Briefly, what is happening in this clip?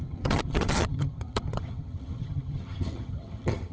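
Cotton jiu-jitsu gis rustling and bodies thudding on a grappling mat as two grapplers scramble and roll.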